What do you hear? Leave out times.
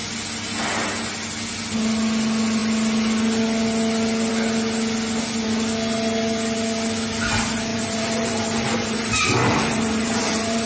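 FINN-POWER TRS 64 CNC punching machine running: a steady machine hum that steps up louder.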